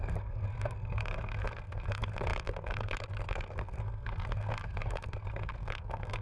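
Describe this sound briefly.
Cyclocross bike being ridden over rough trail.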